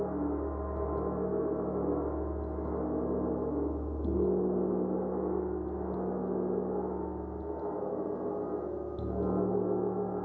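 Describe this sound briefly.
Gong played continuously with a mallet.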